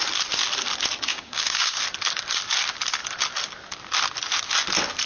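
Plastic layers of a 5x5 Rubik's cube being turned quickly by hand: a dense run of clicks and rattles, with a short lull about three and a half seconds in.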